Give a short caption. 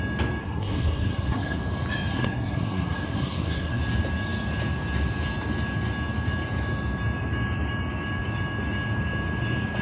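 Freight train rolling past: a steady rumble and rattle of wheels and freight cars, with two steady high-pitched tones ringing over it.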